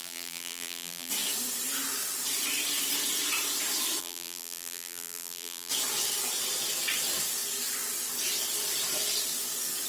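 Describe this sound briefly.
Bathroom sink tap running steadily while a face is rinsed under it, with a few light splashes.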